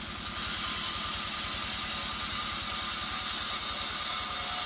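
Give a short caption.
Vertical sawmill band saw running steadily as planks of albasia wood are fed through the blade.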